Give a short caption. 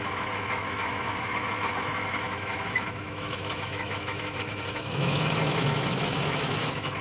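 Bench drill press running, its bit boring into a wooden workpiece.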